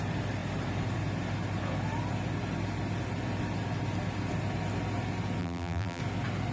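Steady low hum under an even hiss, with a couple of faint ticks near the end.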